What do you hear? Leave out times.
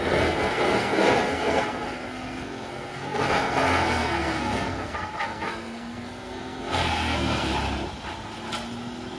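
Morbark M20R tracked drum chipper running under load.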